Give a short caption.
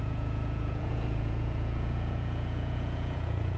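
Motorcycle being ridden along a city street, with heavy wind rumble on the microphone and a whine that slowly rises and falls as the speed changes.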